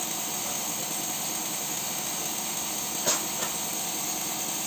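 A steady machine-like drone, with two short sharp clicks a little over three seconds in.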